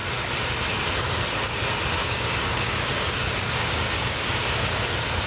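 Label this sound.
hum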